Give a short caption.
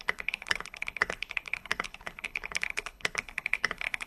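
Continuous fast typing on a clear polycarbonate Obliterated75 mechanical keyboard with an FR4 plate, lubed Alpaca linear switches with TX films, and SA profile keycaps: a dense, unbroken stream of keystrokes.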